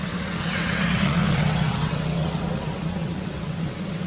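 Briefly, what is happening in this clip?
Motor vehicle traffic: a low engine rumble that swells and fades several times as vehicles pass.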